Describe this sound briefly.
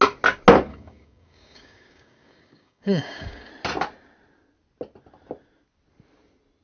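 Metal engine parts and tools being handled.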